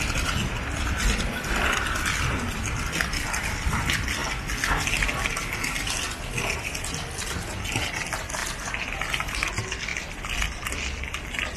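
Outdoor square ambience: water splashing from ground-level fountain jets, mixed with footsteps and many small clicks on wet paving stones, over a low rumble of wind on the microphone.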